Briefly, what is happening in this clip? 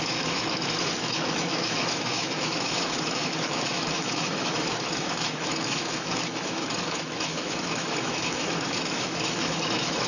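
Automatic plastic card packaging machine running: a steady, dense mechanical clatter of rapid ticks and rattles.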